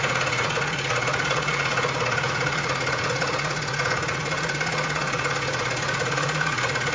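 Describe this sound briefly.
Scroll saw running, its blade cutting through balsa wood with a steady hiss over the motor's low hum.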